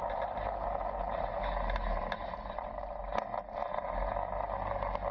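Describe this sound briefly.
Polaris RZR 1000 side-by-side's parallel-twin engine running steadily as it drives through a shallow creek, mixed with water rushing and splashing around the vehicle.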